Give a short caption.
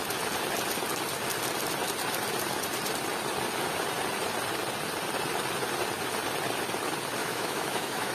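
Heavy rain falling steadily, mixed with the constant rush of a waterfall.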